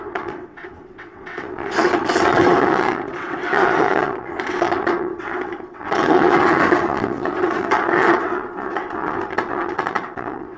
Av. Yves Brunaud, Toulouse, France - metalic vibration 05
métal palisade moving by the action of the wind
+ rubbing of tree branches
Captation : ZOOM H4n